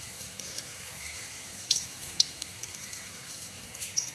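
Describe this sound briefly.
Egg roll deep-frying in hot oil in a wok: a steady low sizzle with scattered sharp pops and crackles from the oil.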